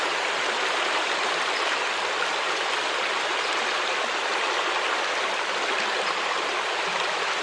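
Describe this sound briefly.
Steady, even hiss of a water ambience recording, gentle rain and running water, playing as background sound.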